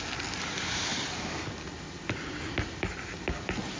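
Stylus writing on a tablet: a faint scratchy stroke about a second and a half long, then about five light taps of the tip as more is written.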